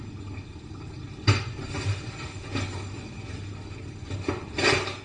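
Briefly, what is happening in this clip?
Dishes and cutlery being handled, clinking and clattering in a few short bouts.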